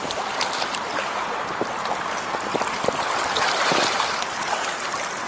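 Small waves lapping against the lakeshore: a steady wash of water with scattered small splashes and clicks.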